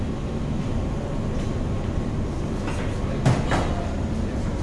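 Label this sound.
rumble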